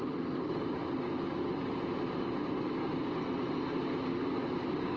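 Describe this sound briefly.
Kubota combine harvester running steadily while cutting rice: a continuous engine and machinery drone that does not let up.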